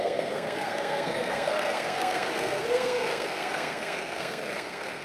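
A large congregation applauding, with a few voices calling out over the clapping. The applause holds steady, then fades away near the end.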